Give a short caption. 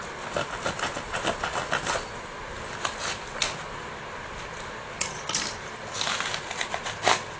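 Small cardboard shipping box being cut with a knife and torn open by hand: irregular crackling and ripping of cardboard in several short spells.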